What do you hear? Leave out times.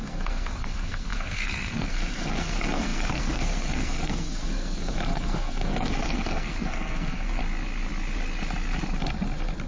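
Specialized Stumpjumper Evo mountain bike ridden over a rough trail, heard from a camera clamped to its handlebar: a steady rumble of tyres and frame with wind on the microphone, broken by frequent rattles and knocks from the bike.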